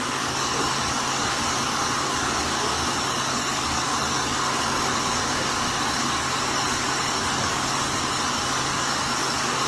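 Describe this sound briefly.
Large sawmill band saw running with an even, unbroken noise over a steady low hum.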